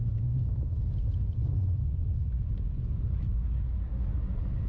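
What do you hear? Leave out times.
Steady low rumble of wind buffeting the microphone and a bicycle rolling along a concrete path, with a few faint ticks.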